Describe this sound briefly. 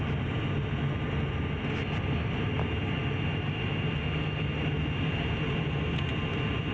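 Cabin noise of a turboprop airliner in flight: its engines and propellers running steadily, a loud constant low hum heard inside the cabin.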